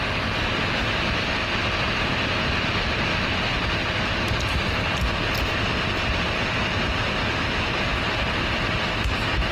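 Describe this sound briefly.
Steady fan-like room hum with a few faint, scattered clicks from a computer mouse and keyboard as a spreadsheet is being worked.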